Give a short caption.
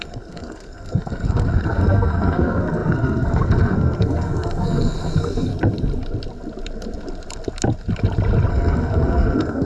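Muffled underwater noise heard through a submerged camera.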